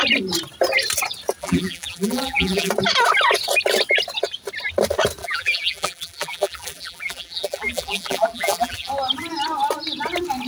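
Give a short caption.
Grey francolin chicks calling in short chirps and clucks, over scattered clicks and scratches as they peck feed in dry soil.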